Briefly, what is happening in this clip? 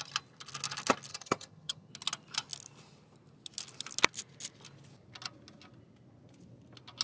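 Ratchet wrench clicking in quick runs with light metal clinks, as spark plugs are loosened and taken out of the cylinder head.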